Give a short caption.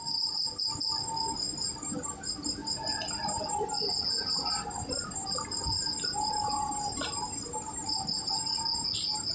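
Insects chirping in short pulsed runs, with a faint steady high whine behind them.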